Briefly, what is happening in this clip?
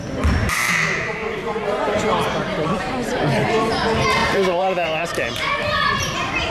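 Indoor gym sounds of a youth basketball game: spectators and players shouting and cheering without clear words, and a basketball bouncing on the hardwood floor.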